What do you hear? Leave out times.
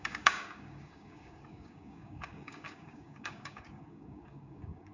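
Kenner M.A.S.K. Jackhammer plastic toy vehicle being handled and turned over in the hands: scattered light clicks and taps of hard plastic parts.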